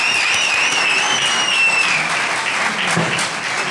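Audience applauding, with a long wavering whistle over the clapping through the first half.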